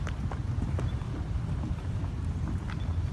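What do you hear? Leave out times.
Hooves of a three-year-old Oldenburg gelding trotting on sand: a run of soft, irregular hoofbeats over a low steady rumble.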